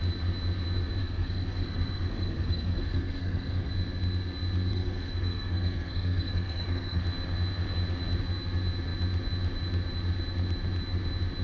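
Quadcopter drone's electric motors and propellers running steadily: a loud, even hum with a thin high whine above it.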